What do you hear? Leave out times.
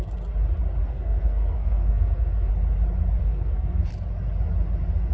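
Norfolk Southern diesel locomotives rumbling steadily as they approach.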